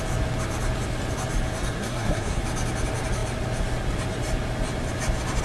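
A Japanese soft-medium fountain pen nib scratching faintly over the paper of a ruled softcover A5 notebook in a run of short pen strokes, writing a word and then scribbling.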